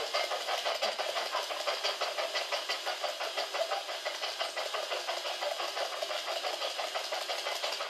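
Spirit box (ghost box) sweeping through radio stations: a steady stream of loud radio static, chopped many times a second.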